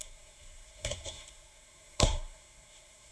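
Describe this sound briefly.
Hands handling a small wrapped bundle on a tabletop cutting mat: light clicks and rustling.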